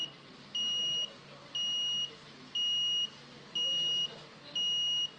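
Piezo buzzer of an Arduino alarm clock sounding the alarm: a high, steady beep about half a second long, repeated once a second, six times.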